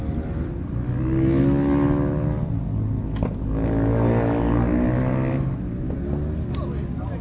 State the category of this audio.
Soundscapes > Other